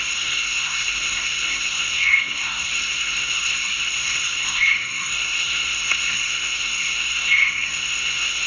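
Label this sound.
cicadas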